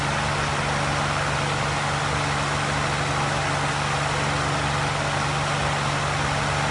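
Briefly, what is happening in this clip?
Steady machine hum with a fan-like whir, unchanging throughout.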